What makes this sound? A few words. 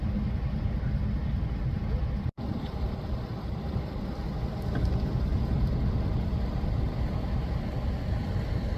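chainsaw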